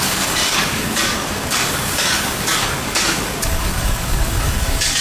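Egg batter sizzling on a hot flat steel griddle as it is poured, in short hissing bursts over steady street-stall background noise. A low rumble comes in about three and a half seconds in.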